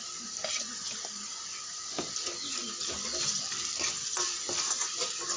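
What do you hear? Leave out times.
Sliced onions, chillies and turmeric sizzling in hot oil in a metal wok, stirred with a metal spoon that scrapes and clinks against the pan.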